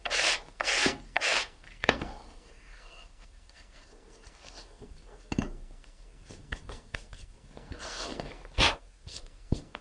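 Sandpaper on a sanding block rubbed back and forth across the cut edge of a plastic nose cone, about two strokes a second, stopping after a couple of seconds. Then quieter handling of the plastic part with a few light knocks.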